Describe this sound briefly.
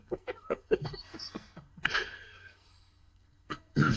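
Laughter.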